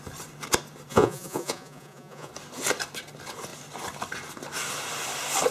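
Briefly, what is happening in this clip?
A cardboard smartphone retail box being handled and opened. The outer sleeve slides off and the inner box flaps open, with irregular scraping and rustling of card and a few sharp knocks and clicks.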